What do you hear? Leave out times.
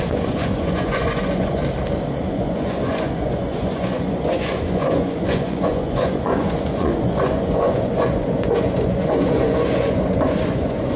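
Broken spaghetti frying in a little oil in a stone-coated pot, sizzling steadily while a spatula stirs it, with scattered clicks and scrapes of the spatula against the pot. The pasta is being toasted until it turns golden brown.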